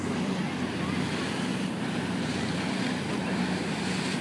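Tokyo Mizube Line water bus under way: its engine running with a steady low hum, and water rushing past the hull.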